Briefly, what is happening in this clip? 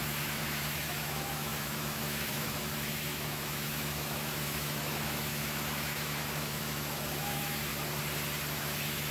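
Tank-container washing equipment running: a steady machine hum with a constant hiss over it.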